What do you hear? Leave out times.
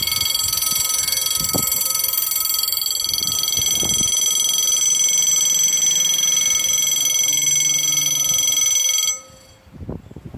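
Railway level-crossing warning bell ringing steadily as the crossing closes.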